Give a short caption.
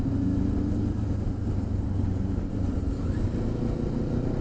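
Motorcycle engine running under way.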